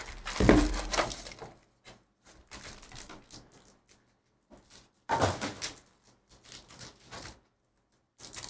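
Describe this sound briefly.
Hands opening a cardboard trading-card box and handling the foil-wrapped card packs inside: cardboard tearing and scraping, wrapper crinkling and light knocks, coming in irregular bursts.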